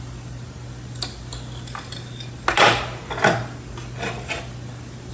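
A few sharp wooden clicks and knocks as a boat shuttle is handled and passed through the warp of a Louet Erica table loom, the loudest about three seconds in and a second one just after.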